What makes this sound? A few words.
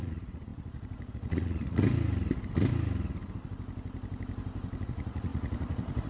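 motorcycle engine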